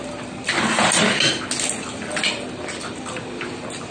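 Close-miked eating sounds: wet chewing, lip-smacking and mouth clicks from luchi dipped in potato curry being eaten by hand. The loudest is a short cluster of sharp clicks about a second in, with a few smaller clicks after.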